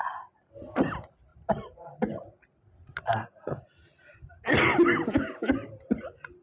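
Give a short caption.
A person coughing and clearing their throat in harsh bursts.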